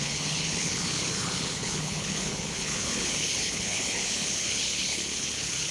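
Steady street traffic noise, with a low motor engine hum running under an even hiss.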